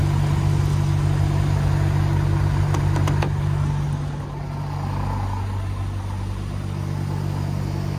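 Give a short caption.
MAN TGX 18.510 truck's six-cylinder diesel engine running with a steady low hum.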